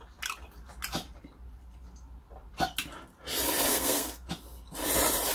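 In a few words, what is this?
slurping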